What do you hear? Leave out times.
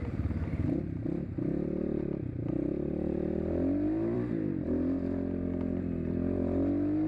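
Asian Beast 250 dirt bike's engine revving while riding, its pitch climbing through each gear and dropping at the shifts several times over.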